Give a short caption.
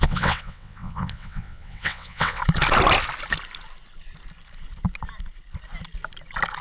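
Sea water splashing and sloshing against an action camera held at the surface among swimmers.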